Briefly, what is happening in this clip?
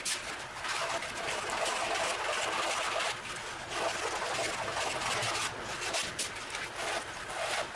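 Hand rubbing and sanding over cured body filler on a pickup body panel: repeated scratchy back-and-forth strokes, uneven in loudness, with a few light clicks.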